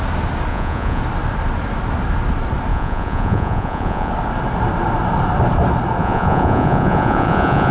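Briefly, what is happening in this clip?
Steady city street traffic noise: road vehicles running past with a continuous low rumble.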